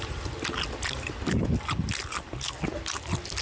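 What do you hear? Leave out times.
Close-miked wet chewing and lip-smacking of a steamed siomai dumpling, a run of sticky mouth clicks and smacks.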